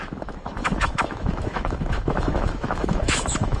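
A horse's hooves striking asphalt in a quick run of clip-clop hoofbeats, with a brief hiss a little after three seconds in.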